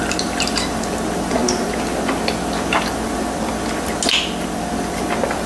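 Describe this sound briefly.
Close-up chewing of creamy fettuccine alfredo: small wet mouth clicks and smacks at irregular intervals.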